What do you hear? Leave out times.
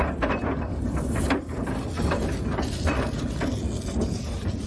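Wooden fishing boat on its launching cradle sliding down the slipway rails: a steady, loud rumble with repeated knocking and clattering from the cradle on the rails.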